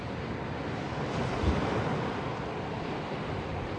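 Sea waves breaking and washing onto the beach, a steady wash of noise, with wind blowing on the microphone and giving a few low thumps.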